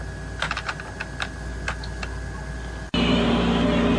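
Computer keyboard keystrokes: about ten sharp, irregularly spaced clicks over the first three seconds. Near the end the sound cuts abruptly to a steady low hum.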